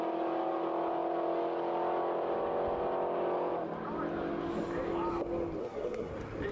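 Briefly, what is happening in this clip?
Supercharged big-block V8 of a Mk1 Ford Zephyr drag car, very loud.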